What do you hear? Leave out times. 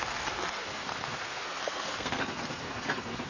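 Supercell thunderstorm: strong wind gusts buffet the microphone in low surges.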